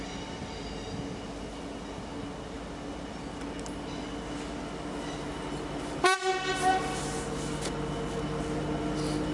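Class 66 diesel locomotive 66793, its EMD two-stroke engine droning steadily and growing louder as it approaches. Partway through it sounds its German-type horn in one short blast with a quick second note.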